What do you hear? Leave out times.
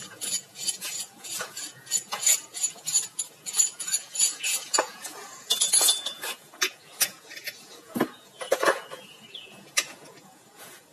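Steel sockets and hand tools clinking against each other as a socket is picked out by hand: a quick run of sharp metallic clinks.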